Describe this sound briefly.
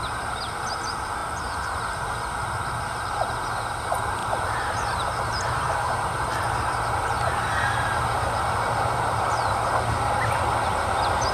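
A two-car hybrid diesel railcar approaching along the track.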